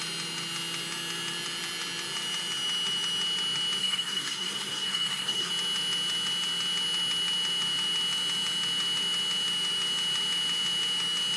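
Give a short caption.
Diesel-fired auxiliary coolant heater on a 2016 Mercedes Sprinter running, with a steady high jet-engine-like whine from its combustion blower.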